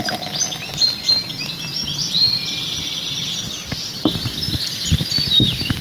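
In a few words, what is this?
pouring drink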